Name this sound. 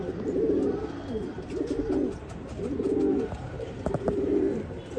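pigeon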